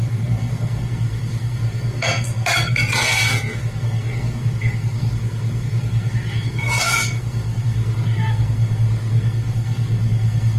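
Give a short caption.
A metal spoon clinking and scraping against a serving dish as it moves through the cooked mutton, in about four short clusters, over a steady low hum.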